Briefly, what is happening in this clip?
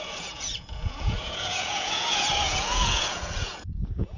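Electric motor and gear whine of a scale RC rock-crawler truck, rising and falling in pitch with the throttle as it crawls over rocks. Low bumps and rumbles come through underneath.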